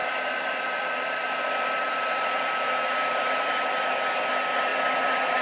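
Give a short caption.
Electric hot-air drying tool running steadily while drying wet paper.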